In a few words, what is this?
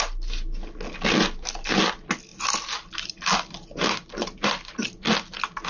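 chewing food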